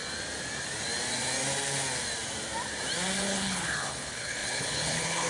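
Electric hexacopter's six brushless motors and 11x5 propellers buzzing, the pitch swelling up and falling back about three times as the throttle is raised and eased near the ground.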